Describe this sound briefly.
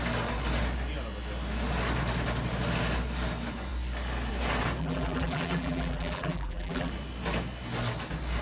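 An 80-year-old copying machine hollowing the inside of a wooden clog from fresh poplar: a steady motor hum with the cutter clattering rapidly through the wood.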